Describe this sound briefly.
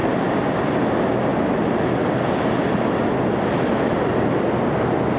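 Keiyo Line E233 series 5000 electric train running away down an underground tunnel: a steady, loud rumble of wheels on rail echoing off the tunnel walls.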